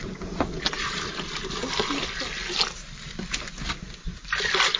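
Milk being poured from an enamel pot into a large pot of cooking rice: a splashing liquid pour in two stretches, with a few light clicks.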